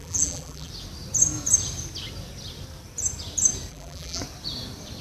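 Small birds chirping: short, high chirps, several in quick pairs, over faint outdoor background noise.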